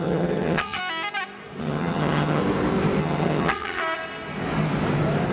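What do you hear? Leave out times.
Scania K410 coach's 13-litre six-cylinder diesel running as the bus pulls away.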